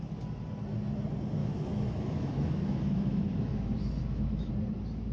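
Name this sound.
engine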